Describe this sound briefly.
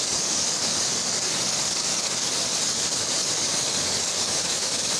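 Waterfall pouring into a muddy, swollen plunge pool: a steady, unbroken rush of falling water.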